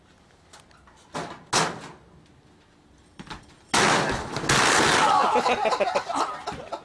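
Tall sheet-metal locker tipping over and crashing onto the floor about three and a half seconds in, a loud metallic clatter that dies away over a few seconds. Before it come a few light knocks and one sharp bang about one and a half seconds in.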